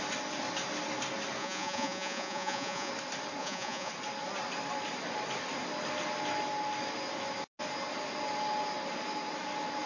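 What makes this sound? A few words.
factory machinery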